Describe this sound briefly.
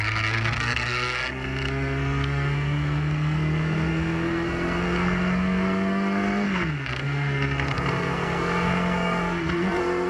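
Motorcycle engine running at a steady low note.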